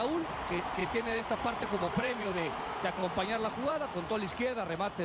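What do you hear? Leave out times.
Football TV broadcast audio at low level: a commentator talking continuously over stadium crowd noise.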